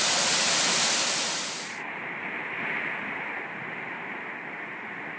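Steady rushing of a waterfall. About one and a half seconds in, the sound turns suddenly duller and a little quieter, losing its hiss, and then carries on evenly.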